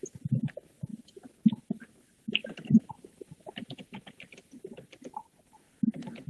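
Irregular soft clicks and thumps of someone typing on a computer keyboard, picked up through a video-call microphone.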